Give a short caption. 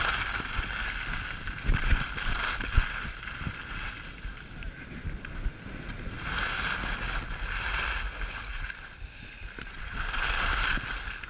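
Skis sliding and scraping over a groomed snow piste.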